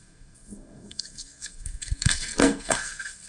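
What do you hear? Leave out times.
Hands crumpling and tearing gold foil over a glass dish.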